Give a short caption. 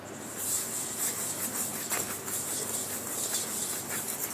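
Dry flour blend being stirred in a mixing bowl.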